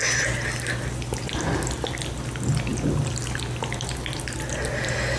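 Wooden chopsticks stirring and lifting saucy noodles in a bowl: soft wet squelches with scattered light clicks.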